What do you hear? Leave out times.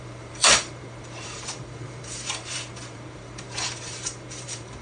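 5.25-inch floppy disks in paper sleeves being handled: rustling and sliding.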